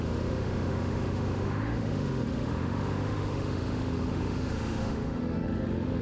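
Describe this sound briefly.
ATV engine running steadily under way, its note wavering up and down a little with the throttle.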